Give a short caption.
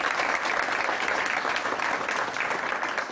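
Audience applauding.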